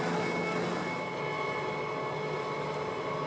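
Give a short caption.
Ploeger AR-4BX self-propelled potato harvester running: a steady engine and machinery noise with several steady tones.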